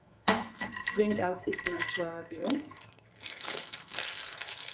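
A measuring spoon clinking and scraping against a glass mixing jug as turmeric powder is tapped out into melted black soap. It starts suddenly about half a second in, with ringing clinks first and quicker tapping and scraping in the second half.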